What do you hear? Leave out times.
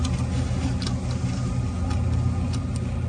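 Gloved hands pressing and smoothing epoxy putty inside a plastic pool-pump housing, making faint scattered clicks and rubbing sounds over a steady low machine hum.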